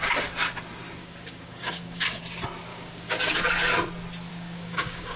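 Foil ration packet crinkling and rustling as hands pull biscuits out of it, with a few short scratches and taps of the biscuits on paper. The longest rustle comes a little past halfway.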